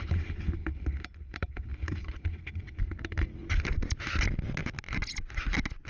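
Close handling noise on the camera: fabric and a hand rubbing, scraping and knocking against the housing in irregular taps and scuffs.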